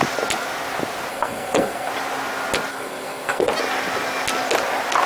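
Sharp clicks of golf clubs striking balls on a driving range, several of them at irregular intervals and at different distances, the loudest one about a second and three quarters in.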